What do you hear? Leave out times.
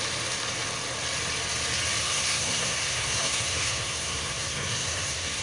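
Spice paste of onion, ginger-garlic and ground spices with a little water sizzling and bubbling in a cooking pot as it is fried down, over a steady low hum.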